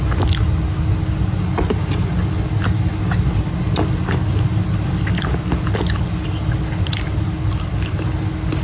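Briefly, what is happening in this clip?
Close-miked chewing and biting of duck and rice, with scattered small wet clicks and crunches, over a steady low hum.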